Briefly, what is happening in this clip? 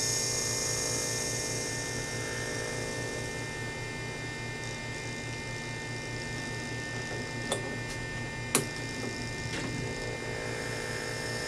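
Small permanent-magnet DC motor whining as it is slowed down.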